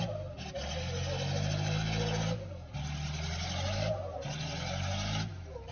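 Farmall tractor engine running hard under load as it pulls a weight in a tractor pull, its note dipping briefly about every second and a half.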